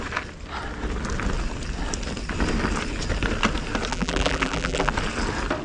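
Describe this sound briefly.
Canyon Spectral 29 mountain bike descending a dirt forest singletrack at speed: tyres rolling over dirt and roots under a steady rumble of wind on the chest-mounted camera, with frequent sharp clicks and rattles from the bike over the bumps.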